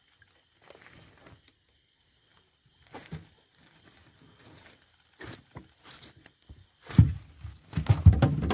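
Nylon gill net and a plastic sack rustling and crinkling as a large rohu is worked free by hand. About seven seconds in come loud thumps and knocking as the fish is brought down into the boat's hull.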